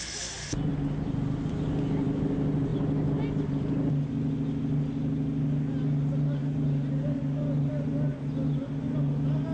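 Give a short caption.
A vehicle engine running at a steady idle.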